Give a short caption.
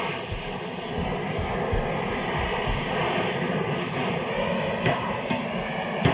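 Gas torch flame hissing steadily as it heats a steel motorcycle foot peg bracket in a vise.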